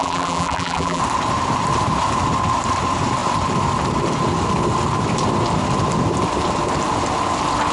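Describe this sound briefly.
Hash browns and sausage frying in oil in a pan.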